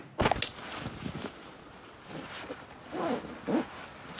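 Two sharp clicks about half a second in, then quiet rustling of clothing and backpack straps as gear is handled.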